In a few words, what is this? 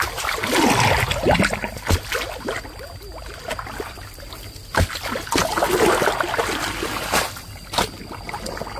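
water splashing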